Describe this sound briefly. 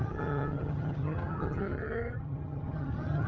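Steady low rumble and wind noise from a golf buggy driving along a path.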